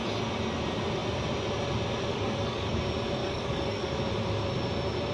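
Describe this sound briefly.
Steady rush of airflow over the canopy of a Duo Discus glider in unpowered flight, with a faint thin steady tone running underneath.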